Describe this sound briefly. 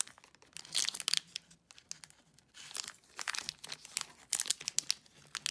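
Foil wrapper of a Pokémon trading card booster pack crinkling and being torn open in a run of irregular crackles.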